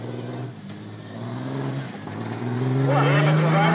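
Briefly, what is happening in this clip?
White Jeep Comanche pickup's engine revving hard on a dirt tuff-truck course.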